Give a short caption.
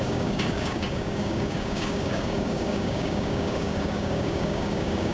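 Cummins ISC diesel engine of a Blue Bird CS transit bus heard from inside the cabin while driving, its drone stepping in pitch several times as the bus pulls along.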